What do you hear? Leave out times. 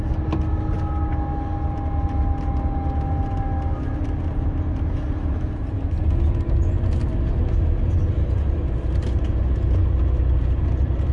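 Inside a Scania Caetano Levante 2 coach under way: a steady low drone of the diesel engine and road noise.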